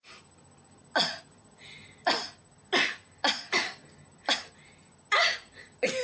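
About eight short, sharp vocal bursts from young women, irregularly spaced over several seconds, each one quickly falling away.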